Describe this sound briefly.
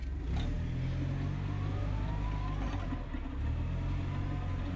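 Semi-truck diesel engine running under load while driving, its pitch rising and falling through gear changes.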